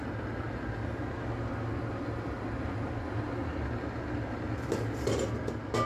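Steady low rumble from the stove, then a few sharp metallic knocks about five and six seconds in, one of them ringing briefly, as the steel wok of heating oil is tilted and swirled on the gas burner's grate.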